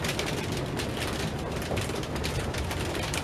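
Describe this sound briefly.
Sleet pattering, a dense, steady crackle of many small ticks.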